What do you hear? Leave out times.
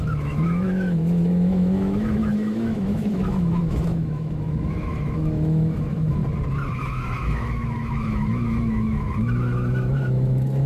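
Opel Astra GSi engine heard from inside the car, revving up and easing off again and again as it is driven hard around a tight track lap.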